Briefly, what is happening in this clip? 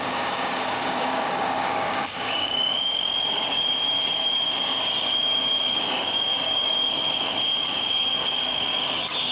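Manual case maker running with a steady mechanical noise throughout.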